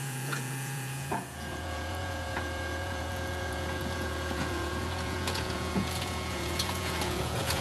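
Skid steer engine running under work while wood cracks and splinters. The engine gets louder about one and a half seconds in, and a sharper crack comes shortly before the end.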